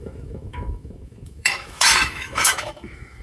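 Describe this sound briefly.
Chopped tomatoes sizzling in a metal pot over a wood fire while a metal spoon stirs them, with regular small scrapes and clinks against the pot.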